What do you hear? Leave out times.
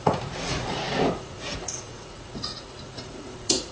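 Chef's knife cutting a raw butternut squash in half lengthwise on a cutting board: faint scraping as the blade is worked through the hard flesh, with a few light clicks and knocks.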